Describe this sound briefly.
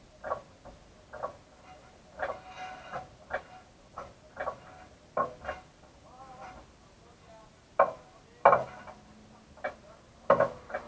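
Irregular sharp metallic clicks and knocks, each ringing briefly, heard inside a parked race car with its engine silent.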